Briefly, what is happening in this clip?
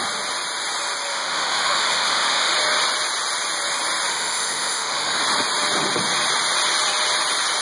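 Steady, loud rushing noise of a machine shop.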